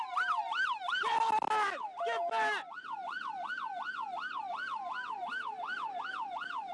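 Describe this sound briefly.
Police car sirens sounding.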